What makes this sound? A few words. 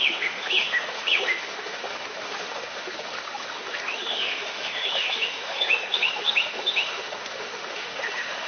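sparrow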